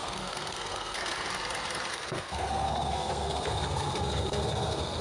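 A 16mm-scale live-steam garden railway locomotive running, with fast, even exhaust chuffs and mechanical clatter. A single sharp click comes a little over two seconds in, after which the sound is somewhat louder.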